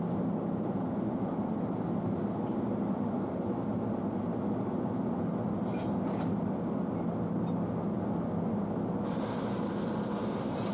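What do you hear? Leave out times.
Passenger train rolling along the track.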